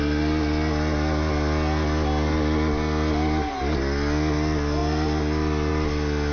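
Off-road motorcycle engine revved hard and held at high, steady revs, dipping briefly about halfway through.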